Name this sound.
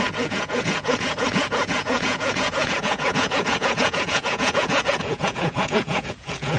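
scraping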